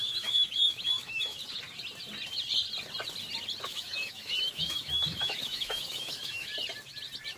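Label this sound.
chicks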